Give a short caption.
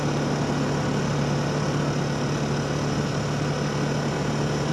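A steady motor hum: one unchanging low tone with fainter higher tones above it, holding at the same level throughout.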